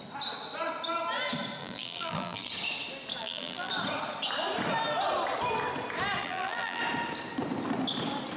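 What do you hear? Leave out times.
Players' and bench voices calling out in a reverberant gymnasium, with a basketball bouncing on the hardwood court.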